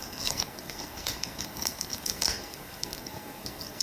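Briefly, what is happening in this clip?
Hands handling paper and cardstock crafting pieces on a desk: scattered soft rustles, scrapes and small taps, with a faint steady hiss underneath.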